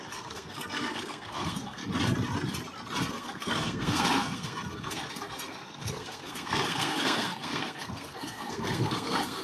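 Massey Ferguson 241 DI tractor's diesel engine idling, its sound swelling and fading every second or two.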